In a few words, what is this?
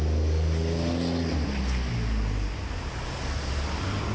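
road traffic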